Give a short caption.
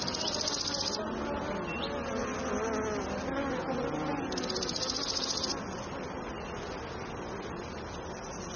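Summer meadow insects: flies and bees buzzing.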